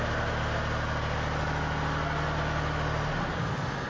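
Boom lift engine running steadily, then cutting off about three seconds in and dying away.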